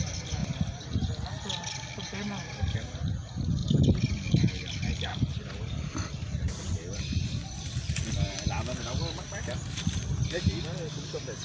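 Indistinct talking under a steady low rumbling noise that surges irregularly, loudest about four seconds in.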